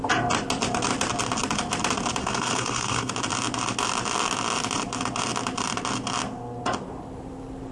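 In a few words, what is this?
arc welder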